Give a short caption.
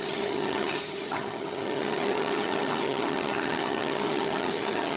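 CNC copy-shaping machine for chair legs running, its spindles giving a steady whine over a loud, even machine noise.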